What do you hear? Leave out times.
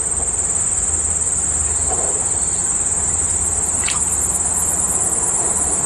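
A steady, high-pitched insect chorus, an unbroken shrill drone that holds at one pitch.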